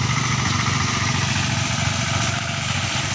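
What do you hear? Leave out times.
Motorcycle engines running steadily as motorbikes ride a rough, potholed gravel road; the engine hum swells and eases a little.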